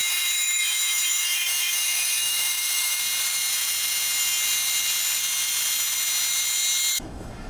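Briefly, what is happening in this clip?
Small wet tile saw's diamond blade cutting through petrified wood: a steady high-pitched whine made of many tones over a gritty hiss.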